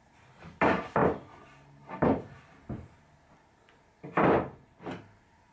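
Planed pine boards being slid and knocked together on a wooden workbench: a short scrape at the start, then a series of irregular wooden knocks, the loudest a little after four seconds in.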